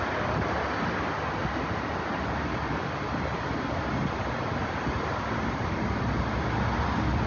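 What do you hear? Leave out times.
Steady running noise inside a Honolulu Skyline rapid-transit car, an even rumble and hiss.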